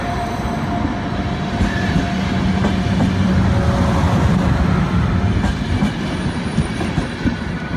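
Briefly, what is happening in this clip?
Electric-hauled ÖBB EuroCity train running into the station.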